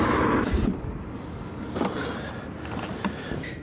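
Wooden box easel being set up: a rustle at first, then a few separate sharp clicks and knocks as its sliding wooden legs and fittings are adjusted.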